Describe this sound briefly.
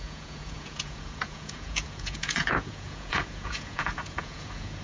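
Small screws being driven by hand into an R2-D2 utility arm's hinge with a small screwdriver: scattered light clicks and taps of the tool and parts being handled.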